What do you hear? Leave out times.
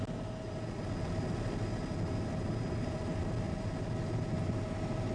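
Steady drone of an aircraft engine heard from inside the cabin: a constant whine over a low rumble, unchanging throughout.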